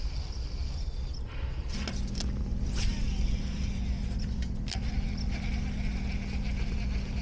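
Baitcasting reel being cranked in a steady retrieve, a low even gear hum starting about one and a half seconds in, with two sharp clicks along the way.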